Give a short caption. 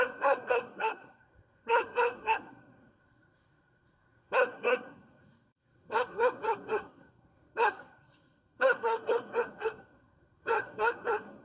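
A dog barking over and over in quick runs of two to four barks, with short pauses between the runs.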